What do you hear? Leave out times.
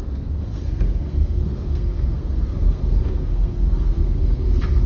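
Car driving in slow traffic.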